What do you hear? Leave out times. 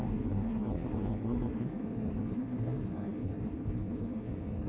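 Airliner cabin noise during the landing roll: a loud, dense rushing roar of the engines and airflow as heard inside the cabin.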